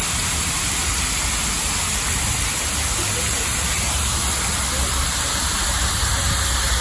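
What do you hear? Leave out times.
Spherical dandelion-style fountain spraying, its many thin jets splashing steadily into the basin.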